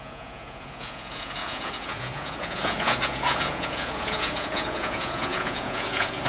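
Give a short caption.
Fendt 720 Vario tractor's diesel engine pulling a reversible plough through the soil.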